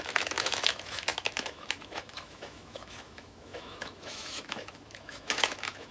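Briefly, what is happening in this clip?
Potato chips being crunched and chewed, mixed with the crinkling of a plastic chip bag as it is handled.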